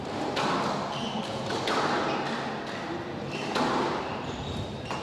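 Squash rally: the rubber ball struck by rackets and smacking off the court walls, about four sharp hits roughly a second or so apart, each with a short ring-out.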